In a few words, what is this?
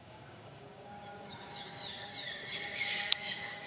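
monkey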